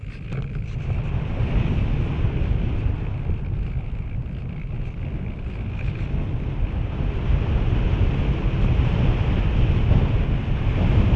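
Rushing air buffeting the microphone of a camera mounted on a radio-controlled glider in flight. It dies down briefly about half a second in, then builds again and stays strong.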